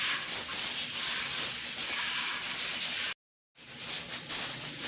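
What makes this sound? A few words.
hiss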